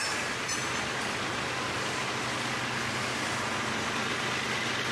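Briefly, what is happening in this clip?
Freight train rolling past: steady rumble and rattle of cars on the rails, with a few clicks early on. A mid-train pair of diesel locomotives (distributed power) passes.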